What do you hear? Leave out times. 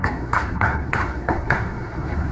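Metal spoon knocking and scraping against a metal pan while stirring thick pirão.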